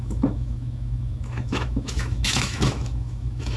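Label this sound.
paper rustling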